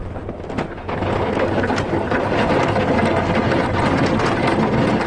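Truck-mounted snowplow blade pushing and scraping packed snow over frozen ground: a dense crackling, crunching scrape that grows louder about a second in.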